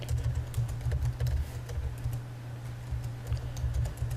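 Typing on a computer keyboard: an irregular run of quick key clicks over a steady low hum.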